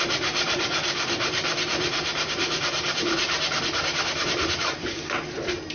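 Hand sanding of a 3D-printed ABS plastic mould: fast, even rubbing strokes over a welded repair, stopping about four and a half seconds in, followed by a couple of brief brushing sounds.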